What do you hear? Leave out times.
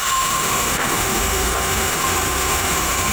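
Sawmill band saw running and cutting small logs into planks in repeated passes.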